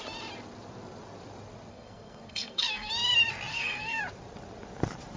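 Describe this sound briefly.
Orange tabby kitten meowing in high, wavering calls.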